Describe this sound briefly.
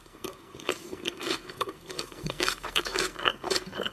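Close-miked chewing of a bite of tortilla wrap filled with fresh vegetables: crisp vegetables crunching between the teeth in quick, irregular crackles, with wet mouth sounds.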